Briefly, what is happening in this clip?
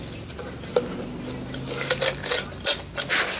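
Handling noise from a phone being gripped and moved: scattered clicks, rubs and taps near its microphone.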